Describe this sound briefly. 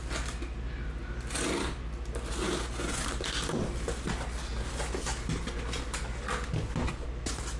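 Scissors cutting through packing tape and a cardboard box, in a run of irregular scraping cuts and rustles, some of them sharp and louder.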